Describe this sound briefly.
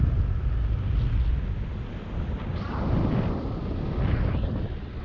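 Wind buffeting the microphone of a camera carried in flight under a paraglider, a dense low rumble that swells and eases.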